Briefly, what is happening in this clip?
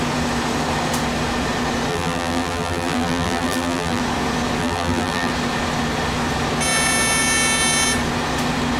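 JR Kyushu 817 series electric train heard from inside the front of the car, running at steady speed: constant rumble of wheels on rail with a steady electric motor hum.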